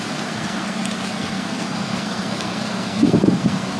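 Outdoor ambience in light rain: an even hiss with a steady low hum underneath, and a short cluster of louder low knocks a little after three seconds in.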